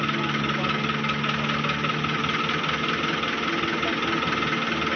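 Diesel engines of a Cat mini excavator and a concrete mixer truck running steadily: a low drone with a steady higher whine over it.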